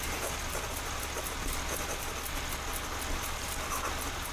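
Fine steel fountain pen nib scratching across notebook paper in quick cursive writing, with small irregular ticks as the strokes change. The nib has baby's bottom, which makes it skip on quick writing.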